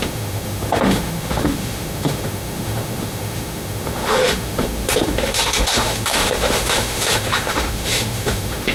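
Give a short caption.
A cardboard trading-card box being handled and opened by hand.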